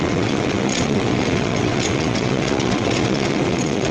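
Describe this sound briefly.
R179 subway car running at speed, heard from inside the car: a steady rumble of steel wheels on the rails, with scattered sharp clicks from the track.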